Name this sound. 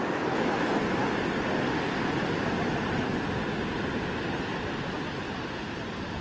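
surf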